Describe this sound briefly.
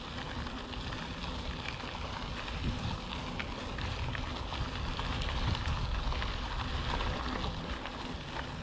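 Mountain bike rolling fast down a gravel road: tyres crunching and rattling over loose stones.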